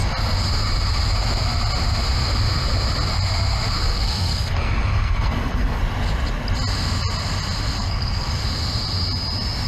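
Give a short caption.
Wind rushing over the camera microphone as a Nervures Rafale 13 speed wing flies at full speed with its trims fully released.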